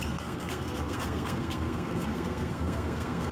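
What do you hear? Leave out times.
Steady low machine hum, like an appliance or fan running, with faint scattered clicks and scrapes of a table knife against an aluminium sheet pan.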